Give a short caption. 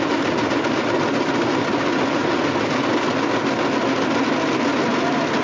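Dense crowd din, many voices blending into a loud, steady roar.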